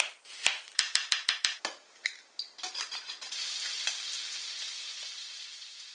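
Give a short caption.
Sharp taps and a fast run of clinks against a glass bowl as an egg is cracked and worked in it.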